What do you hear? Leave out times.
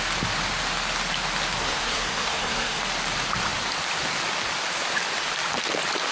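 Steady rain falling on a tent, an even hiss throughout.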